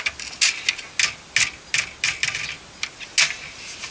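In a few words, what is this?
electric screwdriver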